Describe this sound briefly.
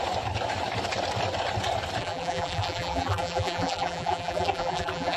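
Fishing boat's engine running steadily, with an even low running note that does not change.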